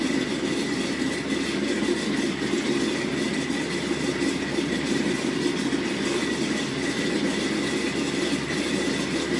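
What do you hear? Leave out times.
Vitamix blender motor running steadily, blending soaked sea moss and water into a smooth, pale gel.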